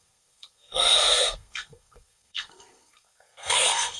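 Two short, noisy puffs of breath through the mouth, about a second in and again near the end, with a few faint clicks of eating between.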